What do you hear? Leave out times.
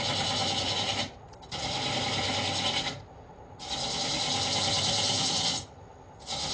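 Turning tool cutting a spinning wooden cup on a lathe, removing excess wood.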